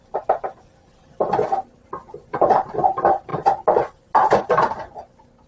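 Wooden spatula scraping a nonstick skillet and knocking against a plastic container while a mashed cauliflower mixture is scooped out. The sound comes as a run of short, irregular scrapes and knocks.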